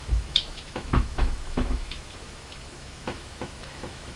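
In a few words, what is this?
handling noise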